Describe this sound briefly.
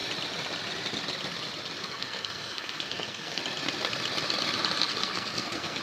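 Electric model trains running on a model railway: motors whirring and wheels clattering over the track in a steady mechanical rattle.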